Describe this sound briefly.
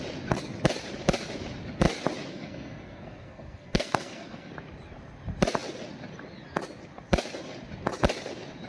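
A 36-shot, 25 mm Funke Fiori 'Argento Feuerwerk' firework cake firing.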